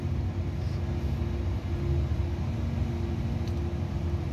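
A machine running: a steady low drone with a faint humming tone that keeps breaking off and coming back.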